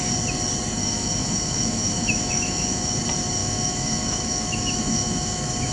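Young chicks giving a few soft, short peeps over a steady high-pitched whine.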